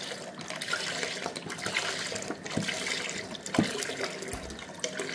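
Full-fat milk poured in a steady stream into a pot of boiled rice, splashing into the foaming liquid. A single sharp knock about four seconds in.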